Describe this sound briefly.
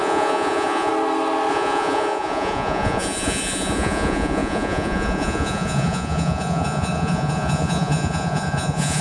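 Train sounds.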